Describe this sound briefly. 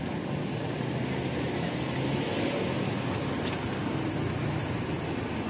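Slow street traffic.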